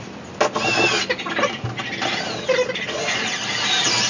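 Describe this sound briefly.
Cordless drill-driver running in stretches, its whine rising and falling in pitch as it drives screws into particleboard furniture panels, with a few sharp knocks.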